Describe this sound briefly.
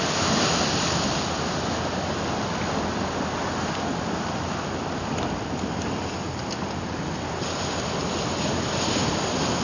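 Sea surf washing against a rocky shore.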